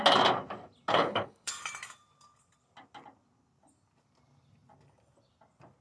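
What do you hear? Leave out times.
Clinks, scrapes and knocks of chandelier parts being twisted and worked apart by hand: metal arm pieces and a porcelain light socket.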